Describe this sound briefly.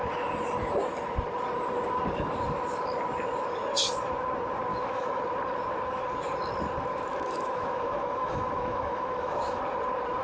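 Electric bike's hub motor whining steadily at cruising speed over wind and tyre noise.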